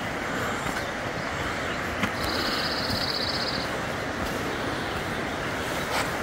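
A songbird's rapid, even trill on one high pitch, each trill about a second and a half long, sung three times about four seconds apart, over the steady rush of a full-flowing mountain stream.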